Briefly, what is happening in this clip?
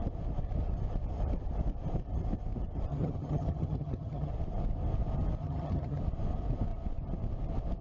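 Motorcycle cruising at a steady speed, its engine a faint steady drone under constant wind rush on the microphone.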